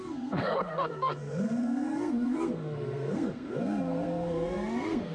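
FPV quadcopter's iFlight XING2 2306 1755KV brushless motors on 6S whining, their pitch swooping up and down with the throttle. The sound dips almost silent for a moment at the start, then the throttle is punched back in. A quick run of sharp clicks comes about half a second in.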